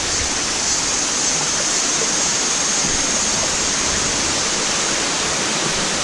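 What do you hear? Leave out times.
Tall waterfall and the rocky stream below it rushing steadily.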